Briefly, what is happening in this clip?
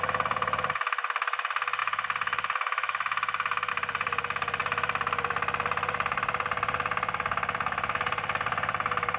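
Single-cylinder engine of a Kentavr walk-behind tractor running steadily under load as it pulls a potato digger through the soil.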